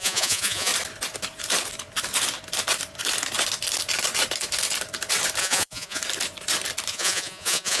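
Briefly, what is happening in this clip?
Plastic-wrapped snack packs crinkling and clicking as they are set one after another into a plastic storage basket.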